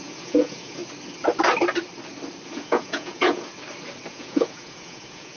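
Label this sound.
kitchen tap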